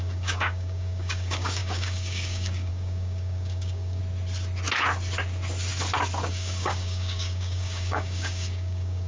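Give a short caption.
Paper and card being handled: a few short rustles and light taps.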